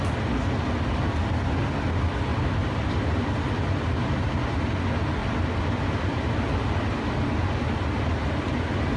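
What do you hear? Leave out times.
Running noise of a cable-drawn Doppelmayr Cable Liner people-mover car travelling along its elevated guideway, heard from on board: a steady low rumble with no distinct events.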